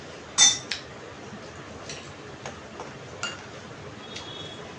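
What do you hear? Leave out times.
Cutlery clinking against plates and bowls while eating: scattered sharp clinks.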